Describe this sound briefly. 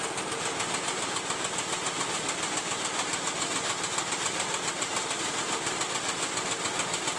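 Grain bin sweep auger running, a loud, steady, unchanging machine din with no let-up.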